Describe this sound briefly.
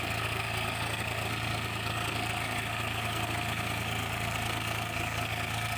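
Swaraj 834 XM tractor's three-cylinder diesel engine running at a steady speed.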